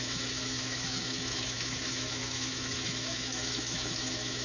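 Food sizzling steadily in pans on a stovetop, a constant hiss with a low steady hum underneath.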